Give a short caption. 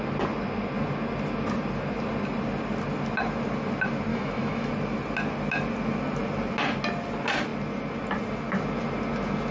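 Wooden spatula clacking and scraping against a nonstick frying pan as ginger strips are dropped into melting butter and stirred. Scattered sharp knocks.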